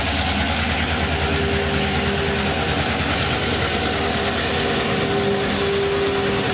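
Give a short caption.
Freight train led by a CN EMD diesel locomotive approaching and coming close, with its engine running and its wheels rumbling on the rails, growing steadily louder.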